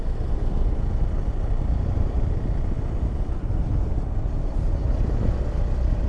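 Hero Xpulse 200 4V motorcycle being ridden, its single-cylinder engine running under heavy, steady wind noise on the microphone.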